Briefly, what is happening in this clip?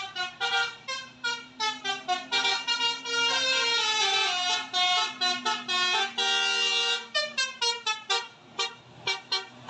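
Tour bus's basuri multi-tone air horn with roof-mounted trumpets, playing a fast tune of short stepping notes that now and then slide in pitch.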